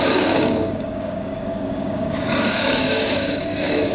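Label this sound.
wood lathe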